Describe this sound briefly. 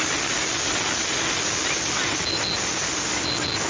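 Steady loud rushing noise at an even level.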